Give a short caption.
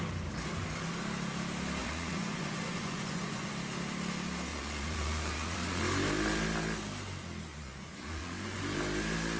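GY6 150cc single-cylinder four-stroke engine of a go-kart buggy, running now that a new stator and AC wiring harness have cured its no-spark fault. It idles steadily.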